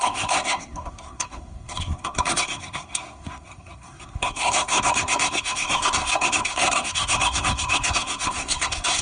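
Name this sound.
drill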